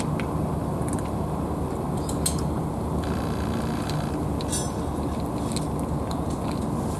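A cat eating from a small plastic tray: faint, scattered clicks of chewing over a steady low rumble of background noise.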